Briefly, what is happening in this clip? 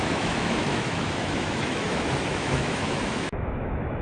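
Steady rushing noise of sea surf washing over a sandstone rock platform.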